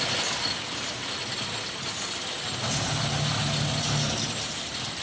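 Roller coaster chain lift running steadily as the train of a Rocky Mountain Construction Raptor single-rail coaster (Wonder Woman Golden Lasso Coaster) climbs to the crest of its lift hill, with a ratcheting mechanical clatter of the lift and anti-rollback.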